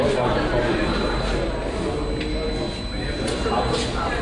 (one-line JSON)
{"title": "Kottbusser Tor - Subway", "date": "2009-12-12 00:10:00", "description": "weekend, kottbusser tor U1/U8 subway station, arrival at 1st floor platform, stairway malfunction, move downwards to subway level, no train departure within 20min, leaving station by elevator.", "latitude": "52.50", "longitude": "13.42", "altitude": "37", "timezone": "Europe/Berlin"}